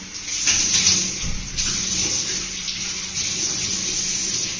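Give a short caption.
Water running from a bathroom sink tap while hands cup it to rinse a face mask off the face.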